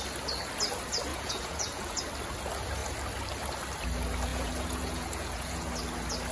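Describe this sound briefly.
Water running and trickling steadily, like a small stream or outflow at a lake.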